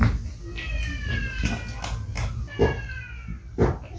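Baby macaque giving two long, high, slightly falling coo calls, one after the other, with a few short clicks in between.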